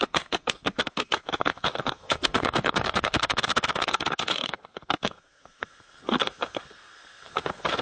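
Rapid rattling and scraping clicks from an action camera strapped to a running dog's back, jostled with every stride. The clicking stops about four and a half seconds in for two or three seconds, with only a couple of knocks, then starts again.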